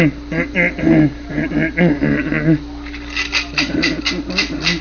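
Wordless pitched vocal sounds for the first half or so, then a quick run of sharp clicks and taps, about five a second, as a metal spatula works beef patties in a nonstick frying pan. A faint steady hum runs underneath.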